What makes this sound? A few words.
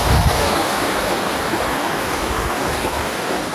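stream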